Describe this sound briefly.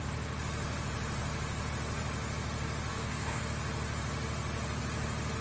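Hydraulic scrap car baler and grapple loader running with a steady low machine hum.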